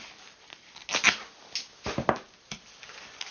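Hands pressing gaffer tape onto plastic Venetian-blind slats and handling the taped strip: a string of short, sharp taps and crackles, about half a dozen, with quiet rustling between them.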